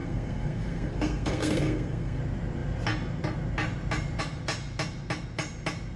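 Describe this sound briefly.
A steady low machine hum from the submerged-arc welding setup.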